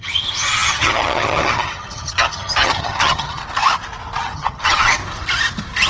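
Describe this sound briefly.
Electric RC buggy driving on a rubberized surface.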